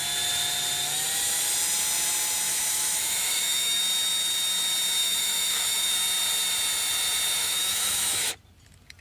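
Cordless drill turning a hole saw into a car's door panel. The motor speeds up over the first second, then runs steadily under load while cutting. It stops abruptly about eight and a half seconds in.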